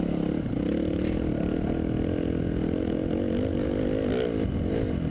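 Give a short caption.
Dirt bike engine revving up and down through the gears over a rough trail, heard from a helmet-mounted camera.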